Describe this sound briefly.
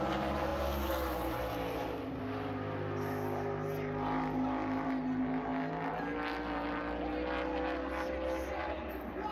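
Winged sprint car's V8 engine at speed on a paved oval during a qualifying lap.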